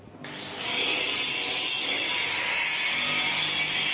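Handheld angle grinder working steel, starting about half a second in and then running steadily with a loud, high hiss.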